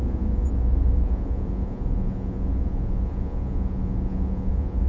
A quiet bedroom room tone with an ambient background
background, quiet, air